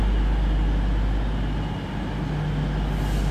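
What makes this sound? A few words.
train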